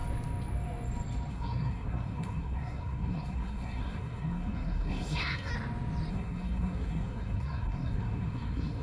Sitting in the park, Traffic Sound, child's voice
Binaural recordings
Neihu District, Taipei City, Taiwan, 15 March 2014